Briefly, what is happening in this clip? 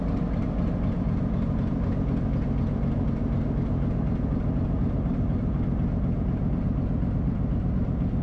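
Diesel-electric locomotive's engine running steadily at idle while it is turned on a hand-pushed railway turntable.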